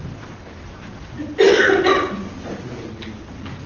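A single loud cough about one and a half seconds in, sudden and short, against low room noise.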